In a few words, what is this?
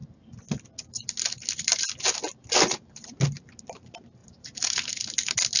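card pack wrapper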